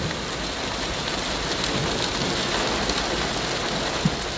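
Heavy rain pouring onto a flooded street, a steady hiss and rush of water, with one short knock near the end.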